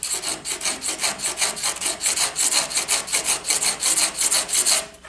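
A router bit's cutting edge stroked back and forth on a fine, about 1200-grit, water-wetted diamond sharpening file, honing the edge: quick, even scraping strokes, about five a second, that stop near the end.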